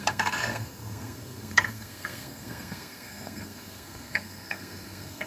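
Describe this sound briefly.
Oil bubbling and sizzling around coils of guna dough deep-frying in a large iron wok, with scattered clicks and taps.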